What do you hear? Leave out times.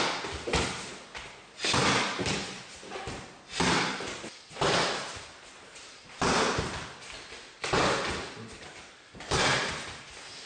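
Palm and fist strikes landing on a handheld striking pad.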